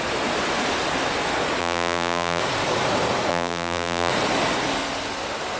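Steady rushing noise with no distinct events, and a single small tap near the end.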